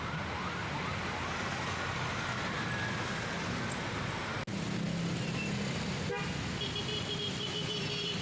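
Busy road traffic of motorbikes and cars, with a vehicle horn held for about three seconds from about two-thirds of the way through.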